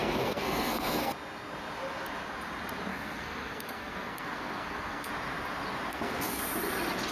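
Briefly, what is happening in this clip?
ČKD Tatra trams running on the tracks.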